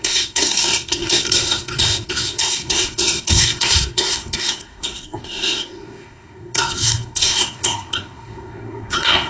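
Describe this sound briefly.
Metal wire whisk scraping and clinking against the inside of a metal pot, rapid strokes as cooked milk pudding is scraped out into a glass bowl.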